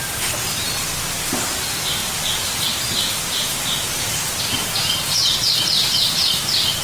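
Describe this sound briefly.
Outdoor ambience.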